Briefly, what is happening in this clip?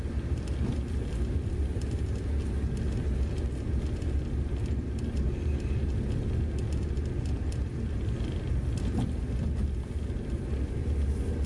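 Steady low rumble of engine and road noise inside the cabin of a Tata Nexon on the move.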